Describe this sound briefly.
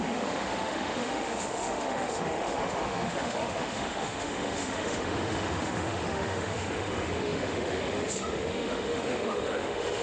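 A Class 66 diesel freight locomotive.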